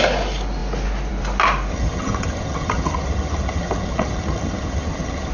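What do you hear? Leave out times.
Metal spoon knocking and scraping against a plastic food-processor bowl while scooping green chilli paste into a plastic tub.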